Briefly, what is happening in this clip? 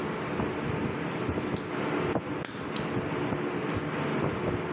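Steady, loud drone of a ship's engine-room machinery.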